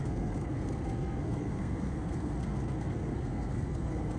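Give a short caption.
Inside the cabin of an Airbus A321 landing.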